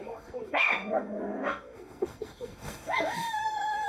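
A dog barks once sharply about a second in. About three seconds in it gives a long, drawn-out howl that drops slightly in pitch.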